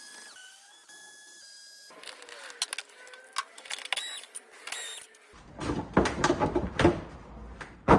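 Small cordless electric screwdriver whining steadily as it backs out a T25 Torx body panel screw, stopping about two seconds in. After that come scattered clicks, then sharp knocks and clatter from the motorcycle's plastic body panels being worked loose and handled.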